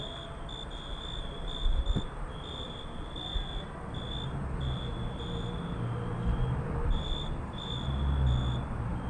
Staré Mesto, Slovenská republika - true crickets
Cvrčky u Susedov na dvore
Bratislava, Slovakia